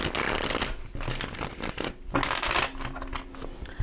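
A tarot deck being riffle-shuffled by hand: a dense, fluttering rattle of cards, loudest in the first second and again about one and a half seconds in, with softer card-handling clicks in between.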